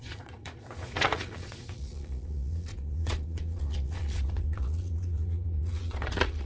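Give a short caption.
Paper pages of a handmade junk journal being handled and turned, with rustling and crinkling in scattered bursts.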